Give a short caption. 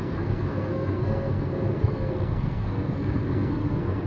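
Steady rush of airflow around an LS4 glider's cockpit and canopy in gliding flight, with no engine.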